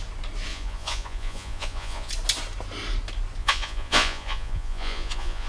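Workshop room noise: a steady low hum with scattered light clicks and ticks, a few a second apart.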